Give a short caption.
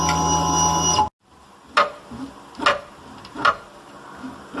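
CNC router X-axis stepper motor whining with several steady tones as it loses steps.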